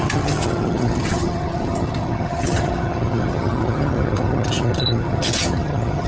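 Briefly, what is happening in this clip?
Handling noise from a handheld camera: a steady low rumble with a few faint clicks and knocks.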